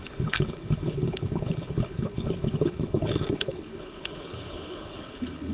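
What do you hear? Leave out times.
Underwater sound of scuba diving.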